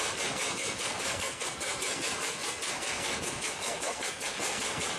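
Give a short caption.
Three-cylinder A1 Pacific steam locomotive 60163 Tornado pulling its train away, its exhaust beating in a rapid, even rhythm of chuffs.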